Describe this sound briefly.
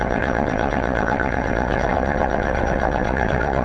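Kubota compact diesel tractor engine running steadily.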